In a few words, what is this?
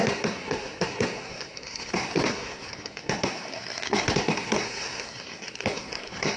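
fireworks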